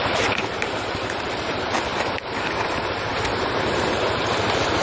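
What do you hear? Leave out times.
Steady rushing of stream water, broken by a few short, sharp crackles as stiff birch bark is bent and pinned with a small wooden peg by gloved hands.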